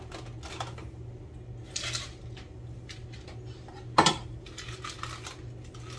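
Lettuce being fed through a Pampered Chef Rapid Prep Mandolin slicer: scattered light plastic clicks and rustling leaves as the plunger and chute are worked. One sharp clack comes about midway.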